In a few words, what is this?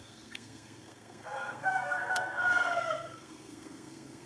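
rooster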